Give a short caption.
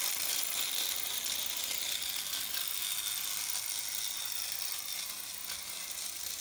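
Small electric motor and gearing of a Playcraft 0-4-0 model locomotive whirring as it pulls its goods wagons around a circle of track.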